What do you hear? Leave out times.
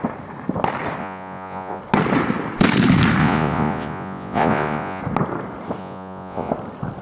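Fireworks going off.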